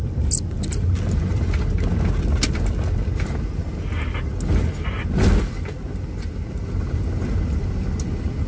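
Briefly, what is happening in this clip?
Steady low rumble of road and engine noise heard from inside the cabin of an old Nissan car driving along.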